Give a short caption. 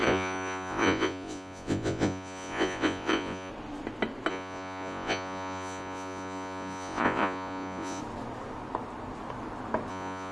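Ceramic bowl and porcelain plate clinking and knocking together in irregular sharp taps, as a bowl of fried rice is upturned onto the plate and lifted off.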